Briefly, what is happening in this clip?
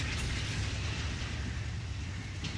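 Bilevel Amtrak Superliner passenger cars rolling past, wheels clicking over the rail joints, the rumble fading as the train moves away.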